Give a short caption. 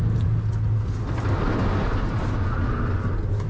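A VW Saveiro pickup's engine running under load with road noise, heard inside the cabin while the truck is driven fast through curves. The engine note rises and falls with the throttle.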